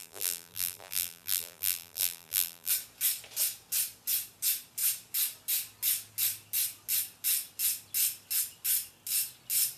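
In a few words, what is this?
scraping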